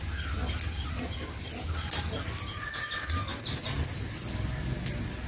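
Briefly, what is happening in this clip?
Birds chirping faintly.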